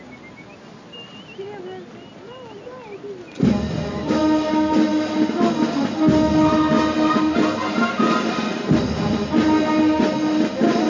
Plaza de Armas de Lima, Perú ( main square)
in this square is located the palace of government, this place is a shift of the palace guard, accompanied by the band of the Hussars of Junin. The band improvises whith the condor pasa and Superman soundtrack present on this track. In front there is local public and tourists.
Lima District, Peru, 18 July 2011